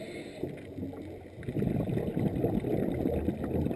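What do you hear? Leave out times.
Scuba diver breathing through a regulator underwater.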